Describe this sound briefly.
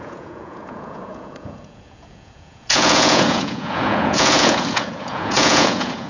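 MG42 belt-fed machine gun in 7.92 mm Mauser firing about eleven short bursts, each trailing off in an echo.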